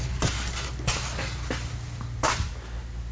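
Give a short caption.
Crumpled brown packing paper rustling and crinkling as it is pulled out of a cardboard shipping box, with a few sharp clicks.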